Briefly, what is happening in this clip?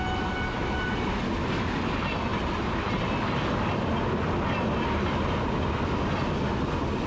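Express train hauled by a WAP-7 electric locomotive passing at speed.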